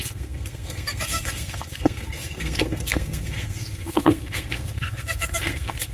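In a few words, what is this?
goat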